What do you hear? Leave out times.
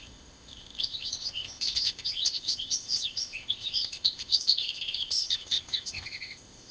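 European goldfinch twittering and singing.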